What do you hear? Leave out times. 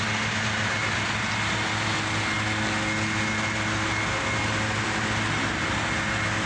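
Steady mechanical hum of a running machine, a low drone with a faint high whine over an even hiss.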